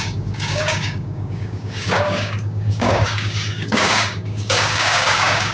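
Fish, ice and plastic crates being handled in a fishing boat's fish hold: two sharp knocks about three and four seconds in and a longer rough scraping noise near the end, over a steady low hum.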